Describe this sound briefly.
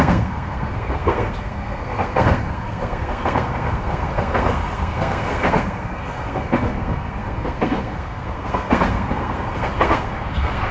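Running noise inside a JR East E233 series 5000 motor car (MoHa E232-5603) under way.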